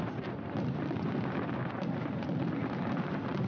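Fireworks display: many quick crackles and pops over a continuous low rumble, with no single standout bang.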